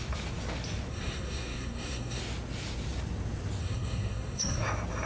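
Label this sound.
metal clinking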